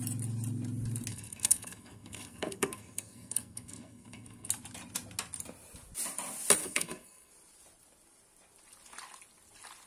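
A steady low hum that stops about a second in, then a run of light clicks and knocks of a kitchen utensil against a pot and its contents, loudest about six seconds in, as a pot of chopped eggplant with garlic and peppercorns is got ready and stirred.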